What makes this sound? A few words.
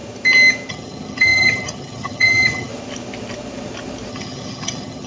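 microwave oven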